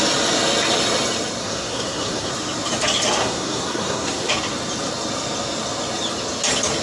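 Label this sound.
gas flame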